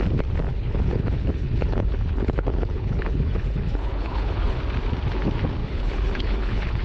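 Wind buffeting the microphone of a camera carried on a moving bicycle: a heavy, steady rumble broken by frequent crackles.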